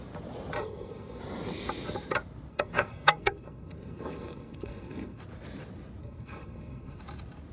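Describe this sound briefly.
Scattered light clicks and taps with soft rustling, irregular rather than rhythmic.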